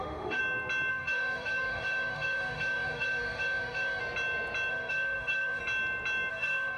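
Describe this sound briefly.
Amtrak California passenger train's multi-chime horn sounding four long blasts as it departs.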